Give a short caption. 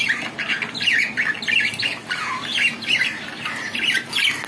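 Budgerigars chattering: a constant stream of rapid, short, high chirps and squawks.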